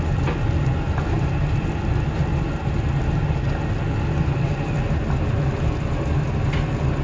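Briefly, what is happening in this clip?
Beef bubbling and sizzling in a sweet soy-based tare sauce in a small nonstick pan over a steady low rumble.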